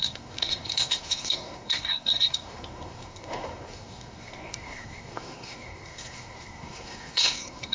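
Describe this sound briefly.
Small steel parts from a Ducati two-valve cylinder head clinking and clicking against each other and the bench as they are handled. The clicks are light and ringing.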